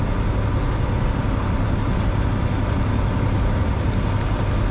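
Steady low drone inside the cab of a 1999 semi-truck at highway speed: the diesel engine running under road and wind noise.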